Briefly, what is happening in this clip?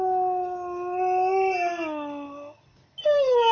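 A dog howling.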